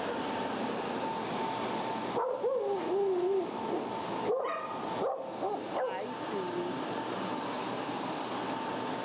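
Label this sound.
dog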